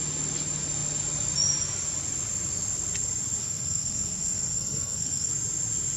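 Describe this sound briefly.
Steady outdoor background noise.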